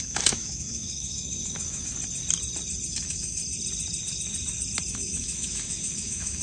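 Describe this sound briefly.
Steady chorus of night insects, high continuous trilling, with a few soft clicks and taps.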